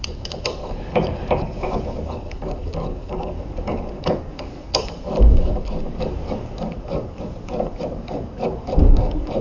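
Hex key turning the clamping screw of a Matador Bull-Lock 2.0 tow-ball lock: a run of short metal scraping clicks, settling to about three a second, as the lock is tightened onto the hitch. Two dull thumps about halfway and near the end.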